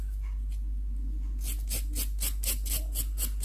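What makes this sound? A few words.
nail file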